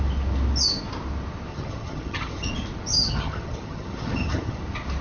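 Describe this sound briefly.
Canary calling.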